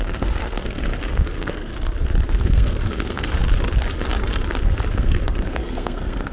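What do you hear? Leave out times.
Steady rain.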